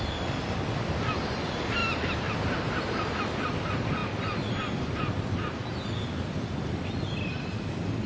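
A bird calling in a quick run of short, nasal notes, about four a second, for several seconds, over a steady wash of surf and wind noise.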